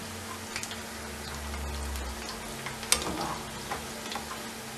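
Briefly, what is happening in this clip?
Onion pakoda (gram-flour onion fritters) deep-frying in hot oil in a kadai.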